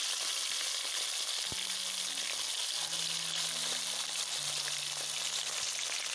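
Whole marinated quail deep-frying in hot oil in an iron kadai: a steady, dense sizzle.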